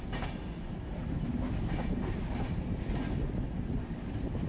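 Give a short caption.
Indian passenger express train running, heard from on board: a steady low rumble of the coaches with sharp, irregular clacks of the wheels passing over the track.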